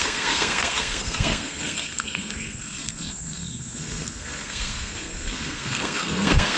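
Insects with a steady high-pitched buzz, over light rustling of plastic bags and fishing gear being handled, with a single dull thump about six and a half seconds in.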